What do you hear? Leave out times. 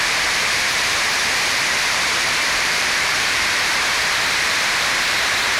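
Heavy rain mixed with hail pouring down in a hailstorm: a loud, unbroken hiss with no letup, loud enough to overload the microphone.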